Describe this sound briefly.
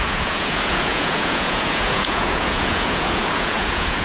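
Surf washing up a sandy beach, a steady hiss of breaking waves, with wind rumbling on the microphone.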